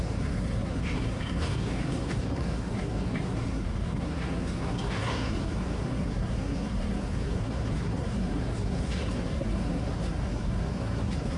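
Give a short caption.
An engine idling steadily, a low even hum, with a few sharp clicks and knocks over it.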